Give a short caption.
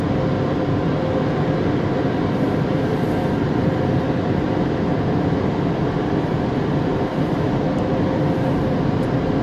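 Touchless automatic car wash equipment running steadily with a constant hum over a spraying rush, heard from inside a waiting car.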